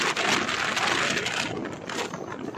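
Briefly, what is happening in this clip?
Passenger train running at speed, heard from on board an LHB coach.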